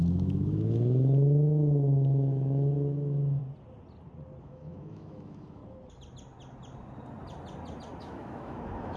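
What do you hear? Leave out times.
Infiniti G37's V6 with the muffler deleted: idling.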